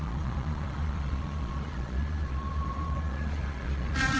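Steady low rumble of street traffic. Near the end a vehicle horn starts to sound, a loud sustained honk.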